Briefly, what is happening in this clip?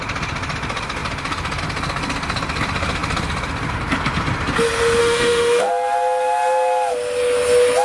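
Passing 15-inch-gauge steam train, with a steady running noise throughout.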